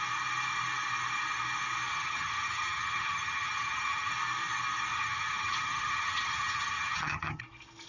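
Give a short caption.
Shower spray running steadily, water streaming down close to the microphone as a constant rushing hiss.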